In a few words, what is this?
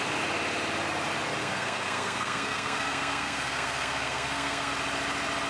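motorcycle engine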